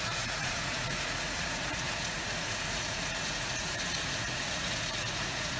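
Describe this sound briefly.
A steady, even mechanical hum with a hiss over it, unchanging throughout.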